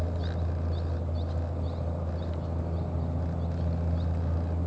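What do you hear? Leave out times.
A steady low engine hum.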